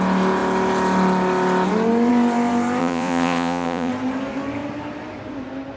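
Heavily modified 2400+ hp Dodge Viper V10 drag car at full throttle on a launch down the drag strip. The engine note holds level for about two seconds, then jumps up in pitch and keeps climbing as the sound fades with the car's distance.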